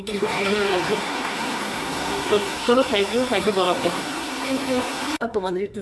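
A small electric motor running with a steady whir, starting just after the beginning and cutting off abruptly shortly before the end, with voices talking faintly under it.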